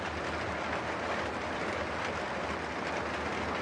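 Steady rain falling, an even hiss with a low hum underneath.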